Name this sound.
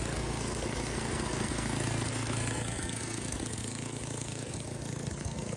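vehicle engine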